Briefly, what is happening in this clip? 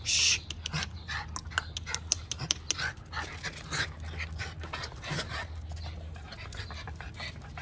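Miniature schnauzers, a puppy among them, play-fighting: dog noises amid many quick scuffling clicks.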